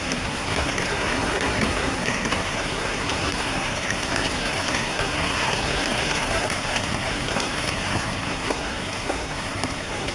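Model railway train, an electric locomotive hauling passenger coaches, running along the track. A steady rushing noise with scattered light clicks.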